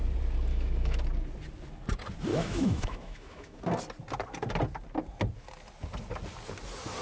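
A Volkswagen T5 van's engine running with a low, steady rumble that stops about a second in. It is followed by a scatter of clicks and knocks as the driver moves in the cab and unlatches and opens the driver's door.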